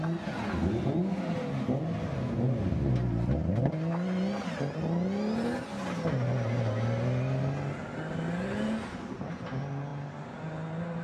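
Turbocharged RB30 straight-six of a Nissan Silvia S13 drift car revving hard, the revs jumping up and dropping again and again as it slides, then climbing more steadily as the car pulls away up the road near the end.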